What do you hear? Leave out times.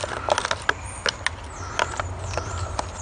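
Sharp plastic clicks and knocks from small clear plastic pots being handled on dry leaf litter as their lids are taken off.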